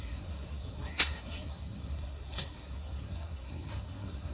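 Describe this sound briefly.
A few scattered light clicks and ticks as ceiling-fan wires are handled against a metal mounting bracket, over a steady low rumble.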